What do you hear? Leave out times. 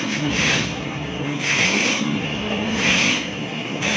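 Gypsum plaster being scraped into shape with a hand-held profile template drawn along the run.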